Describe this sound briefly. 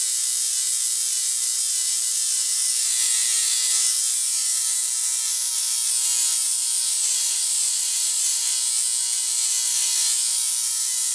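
Rotary-spark-gap Tesla coil running: a loud, steady buzz of fixed pitch from the gap firing, with the crackle of a small spark arcing between its two stacked toroids.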